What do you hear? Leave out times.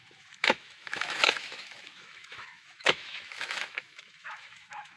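A steel harvesting chisel (dodos) on a long pole, chopping into the fibrous frond bases of an oil palm.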